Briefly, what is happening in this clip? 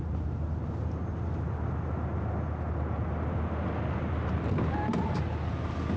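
Inside a car: a steady low engine hum.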